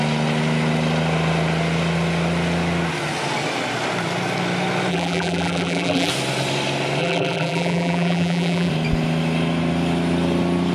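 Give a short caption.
Heavy truck's diesel engine running at a steady note over road noise.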